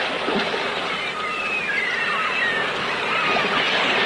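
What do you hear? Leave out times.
Water washing steadily, growing slowly louder, with many short high bird chirps falling in pitch over it.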